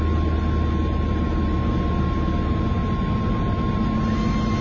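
Ekolot Kr-030 Topaz ultralight's engine and propeller running steadily, heard inside the cockpit along with a steady rush of airflow noise; the low engine hum eases off about halfway through.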